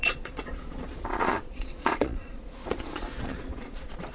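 A paperback workbook being handled: paper rustling, with several short scuffs and clicks.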